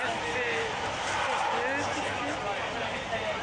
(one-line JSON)
{"date": "2008-08-27 15:49:00", "description": "Near Schaerbeek, telephone conversation in the train", "latitude": "50.89", "longitude": "4.41", "altitude": "24", "timezone": "Europe/Brussels"}